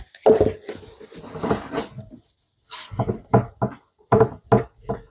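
Objects being handled and moved about, a rustling clatter, then a quick run of about seven short knocks on something wooden-sounding.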